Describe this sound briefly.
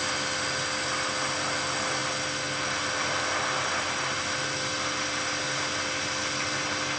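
Vevor 210A TIG welder's arc burning steadily while a bead is run on a lower amperage setting: an even hiss with a faint steady hum.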